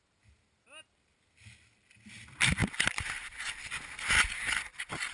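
Rustling, scraping and knocking of a camera being handled and picked up, loud on the microphone from about two and a half seconds in, after a quiet start.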